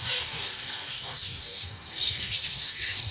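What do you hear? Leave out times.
A flock of small birds chirping and calling, many short high chirps overlapping throughout. A low rumble runs underneath.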